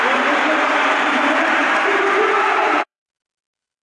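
Football stadium crowd noise: a steady din with faint, indistinct voices in it, cutting off abruptly about three seconds in.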